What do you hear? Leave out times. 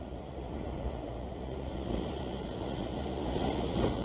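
Rough sea surging and breaking white against the rocks below, with wind buffeting the microphone.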